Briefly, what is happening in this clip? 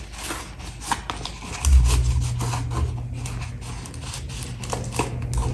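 Paper envelope and disposable face mask rustling and crinkling as they are folded and pushed together by hand.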